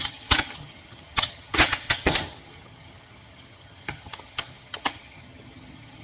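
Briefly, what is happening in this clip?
Thin plastic bottle crackling and clicking as it is gripped and worked against a heated metal tool over a steel sink to melt a hole in its base.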